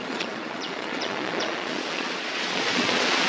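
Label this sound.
ocean waves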